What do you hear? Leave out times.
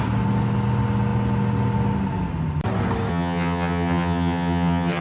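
Hitachi excavator's diesel engine running steadily while demolition debris crashes and clatters.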